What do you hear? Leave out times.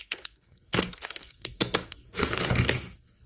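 Slime being squeezed and pressed by hand.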